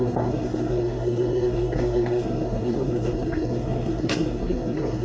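Steady low hum of room background with a few faint clicks, the sharpest about four seconds in.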